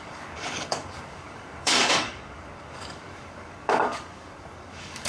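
Kitchenware being handled on a wooden cutting board: a few separate knocks and clatters. The sharpest is a knock with a short ring about three and a half seconds in, as a small bowl is set down on the board.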